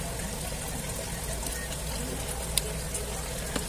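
Small plastic clicks from a Redmi phone's frame and mainboard being handled and fitted together, over a steady background hiss and hum. One sharper click comes a little under three seconds in.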